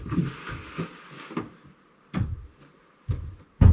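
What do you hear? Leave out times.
Rough-sawn wooden boards and slabs knocking and thudding as they are handled and set down on a steel sawmill bed, a string of irregular heavy knocks.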